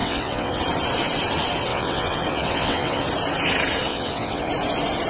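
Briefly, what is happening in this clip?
Angle grinder with a white sanding disc running steadily against a marble moulding: a continuous hiss of abrasive on stone with a faint motor whine.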